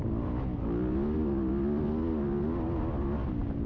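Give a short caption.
A 450 cc motocross bike's engine, heard from on board, revving up and falling back again and again as the throttle is opened and closed around the track.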